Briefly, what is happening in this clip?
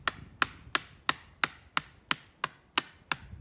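Hafted stone axe chopping into the base of a small black walnut sapling.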